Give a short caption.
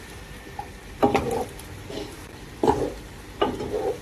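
A wooden spoon stirring and tossing sauced penne in a pot.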